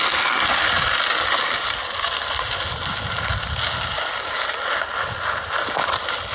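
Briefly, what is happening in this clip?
Mountain bike riding over a dirt singletrack.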